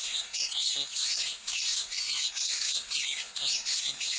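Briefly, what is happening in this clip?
Many birds chirping in a dense chorus of quick, high calls, with a faint steady hum underneath.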